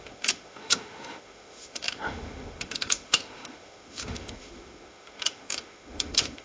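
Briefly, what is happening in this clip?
Ratchet wrench clicking in short runs, with metal clinks of the socket, as cylinder head bolts are loosened a quarter turn at a time. There are a few dull handling knocks between the runs of clicks.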